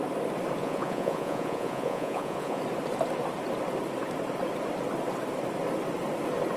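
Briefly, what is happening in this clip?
Fast, shallow stream rushing down a narrow wooden-walled channel: a continuous, even rush of water.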